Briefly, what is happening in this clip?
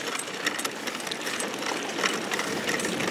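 Small open boat under way through choppy water: a steady dense rush of water splashing against the hull and wind noise, with a fast rattling texture.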